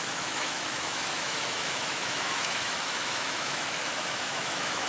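Road traffic: a light diesel truck driving slowly past while motorcycles idle, over a steady hiss of traffic noise.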